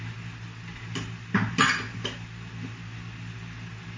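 A few sharp clinks and knocks of kitchenware being handled, clustered between about one and two seconds in, over a steady low hum.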